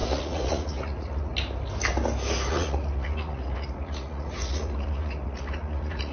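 Close-miked eating of noodles and chicken: wet slurps of udon noodles at the start and again about two seconds in, with chewing between them.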